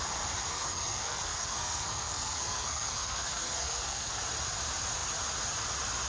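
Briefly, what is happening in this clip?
Steady outdoor background: a continuous high-pitched insect drone over an even hiss and low rumble.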